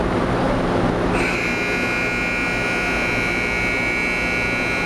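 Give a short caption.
Aluminium stack melter furnace running with a loud, steady rushing noise and a low hum.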